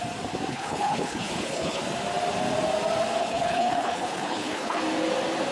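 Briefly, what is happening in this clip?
Kobe Municipal Subway train running, its motors whining with a slowly rising pitch as it picks up speed.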